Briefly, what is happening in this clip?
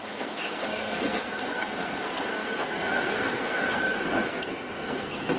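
A string of NYSW EMD SD-series six-axle diesel locomotives running past close by, engines working as they move, wheels clicking over rail joints, with a steady high tone over the din.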